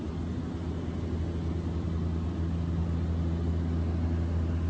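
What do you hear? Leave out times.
Twin Otter DHC-6-300's twin turboprop engines and propellers heard from inside the cabin in flight: a loud, steady, deep hum with an even rushing noise over it.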